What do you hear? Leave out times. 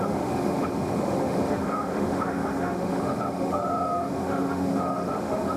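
Steady drone of a light aircraft's engine and propeller in flight, heard from inside the cockpit.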